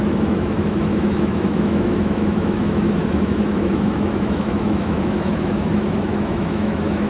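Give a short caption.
Gravity-feed spray gun hissing as it sprays polyester primer onto a car's wing, over a steady low hum.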